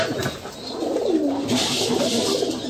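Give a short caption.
A flock of domestic pigeons cooing, many overlapping low calls at once, with scattered sharp clicks among them.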